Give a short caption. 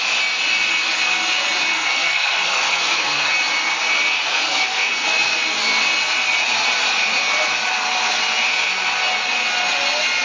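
Loud, steady machine noise: a high-pitched whine over a hiss, barely changing.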